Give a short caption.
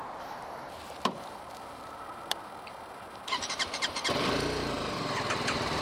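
BMW G 310 GS single-cylinder motorcycle engine being started: after two sharp clicks.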